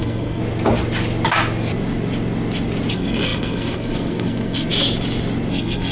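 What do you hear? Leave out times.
Bench chisel paring thin shavings from the throat of a wooden strike block plane: soft scraping, slicing strokes over a steady low hum.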